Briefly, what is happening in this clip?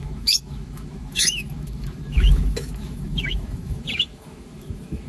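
Mixed flock of lovebirds, budgerigars and cockatiels chirping.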